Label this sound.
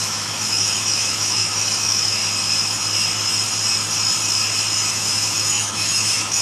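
angle grinder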